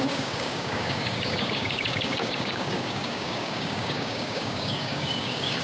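Steady outdoor background noise. About half a second in comes a short run of rapid, high, evenly spaced ticks, with one sharper click a little later.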